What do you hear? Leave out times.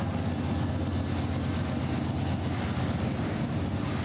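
Freight train passing close by.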